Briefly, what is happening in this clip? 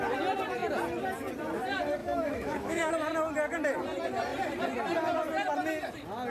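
A crowd of men arguing, many voices loud and overlapping.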